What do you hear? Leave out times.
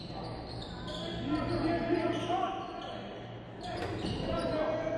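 Live basketball game sound in a gymnasium: a basketball bouncing on the hardwood court among players' voices calling out, in a reverberant hall.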